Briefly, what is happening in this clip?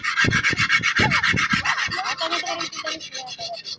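Knife blade scraping quickly and rhythmically over the wet, rough skin of a large sea catch as it is cleaned.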